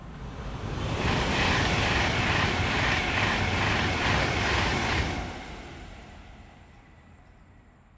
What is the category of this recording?
Soundscapes > Nature